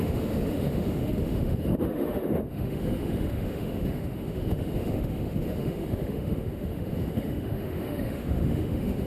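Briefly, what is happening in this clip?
Wind rushing over a moving action camera's microphone on a fast bicycle descent.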